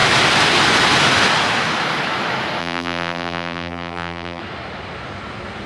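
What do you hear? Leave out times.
An E5/E6 Hayabusa–Komachi Shinkansen rushing through the station at high speed.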